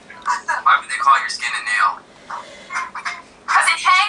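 Speech only: people talking over a group video call, heard through the call's audio.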